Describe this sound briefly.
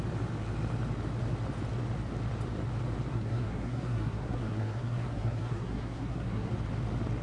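Residential R-22 air-conditioning condensing unit running: the compressor and condenser fan give a steady low hum over a rush of air. The compressor has started and is running, a sign that the compressor itself is sound and its trouble was the burnt terminal wiring.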